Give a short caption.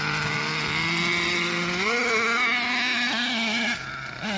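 Small nitro engine of an HPI Savage XL RC monster truck running under load as the truck drives, its pitch rising and falling with the throttle.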